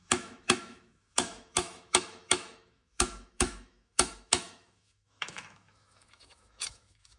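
Metal being struck sharply on a diesel engine's connecting rod cap to knock the tight-fitting cap loose from the rod. About ten ringing metallic blows come mostly in quick pairs, followed by two lighter taps near the end.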